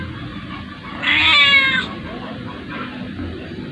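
A kitten meowing once, a drawn-out meow of under a second starting about a second in, its pitch falling toward the end: a kitten begging for food.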